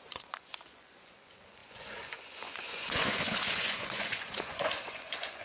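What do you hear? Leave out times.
Mountain bike ridden over a dirt jump.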